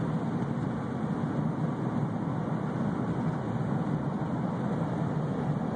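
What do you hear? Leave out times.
Steady, even road and engine drone heard from inside a vehicle's cabin while it drives at highway speed.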